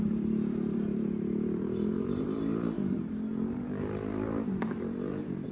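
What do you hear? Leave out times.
Motorcycle engine revving, its pitch rising and falling several times.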